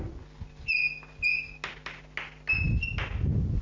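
Chalk writing on a blackboard: short, high-pitched squeaks of the chalk, two about a second in and another near three seconds, amid the taps and scratches of the strokes.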